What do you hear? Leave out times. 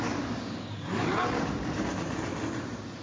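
Supercar engines revved again and again, the pitch climbing and dropping with each blip, with a few short lulls between runs.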